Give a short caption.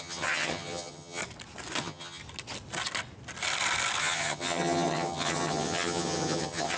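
Skateboard wheels rolling over rough asphalt, a continuous gritty rumble broken by many sharp clacks of the board popping and landing during flatground tricks.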